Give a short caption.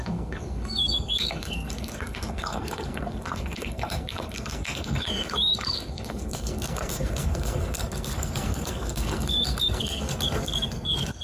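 Silicone spatula scraping and clicking against a glass mixing bowl as it stirs thick cream-cheese batter, with a few short high squeaks.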